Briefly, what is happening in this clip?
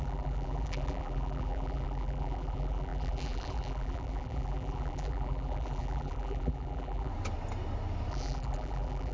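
Steady low rumble of a car heard from inside the cabin, with a few faint clicks.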